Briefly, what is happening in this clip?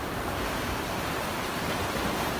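Steady rushing of a fast mountain river, an even wash of water noise.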